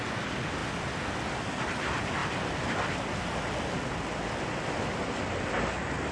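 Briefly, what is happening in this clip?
1948 Dodge convertible under way.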